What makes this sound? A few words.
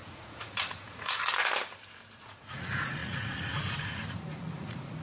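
marbles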